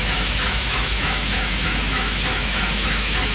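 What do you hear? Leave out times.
Steady hiss of steam escaping from the LMS Princess Coronation Class Pacific steam locomotive 6233 Duchess of Sutherland.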